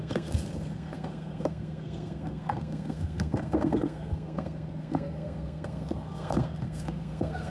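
Fingers gripping and tapping the cardboard box of an iPad Air as they struggle to pull off its tight lid: scattered light taps and scrapes, with a quick run of taps about three and a half seconds in and a sharper knock near the end. A faint steady low hum lies underneath.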